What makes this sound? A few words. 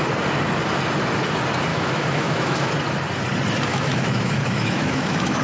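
hammer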